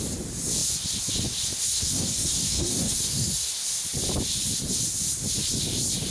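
Garden hose spraying water over a horse's back, a steady hiss that comes in strongly about half a second in, rinsing off tea tree shampoo. An irregular low rumble sits underneath.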